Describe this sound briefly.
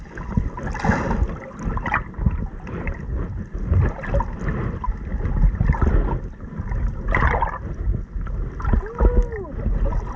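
Underwater sound picked up by a submerged action camera while snorkeling: muffled water rushing and gurgling around the housing, with frequent knocks and bumps as the swimmer moves.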